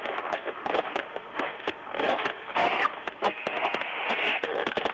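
Dense crackling static and rustle on a police dashcam's microphone feed, with many sharp clicks over a steady hiss.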